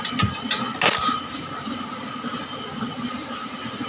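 A single short, sharp clink of a small hard object a little over half a second in, with a few faint ticks before it.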